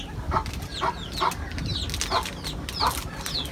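Chickens clucking: short calls come about every half second, with high, falling chirps among them, over a low steady rumble.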